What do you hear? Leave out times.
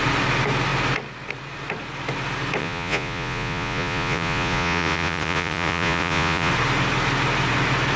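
Truck-mounted crane's diesel engine running steadily with an even hum.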